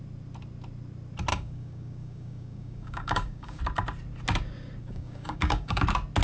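Computer keyboard keystrokes: a couple of faint taps and one sharp press near the start, then a quick run of typing from about three seconds in, with the loudest presses near the end.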